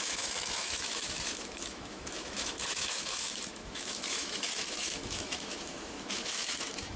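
Plastic packaging of a toy figure crinkling and rustling in irregular bursts as it is opened and handled.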